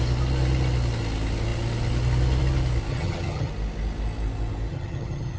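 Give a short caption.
Mercedes-Benz O-500MA articulated bus's diesel engine, with a hole in its exhaust, idling steadily.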